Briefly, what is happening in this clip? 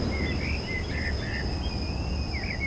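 Outdoor nature ambience: a steady high insect drone.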